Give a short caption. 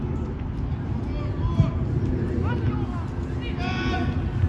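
Distant shouts and calls from football players across the pitch, over a low rumble of wind on the microphone.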